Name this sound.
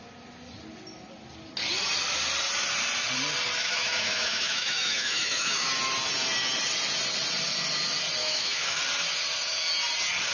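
angle grinder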